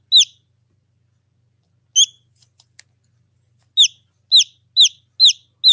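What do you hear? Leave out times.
A chick peeping from a pipped egg during hatching: short, high calls, each falling in pitch.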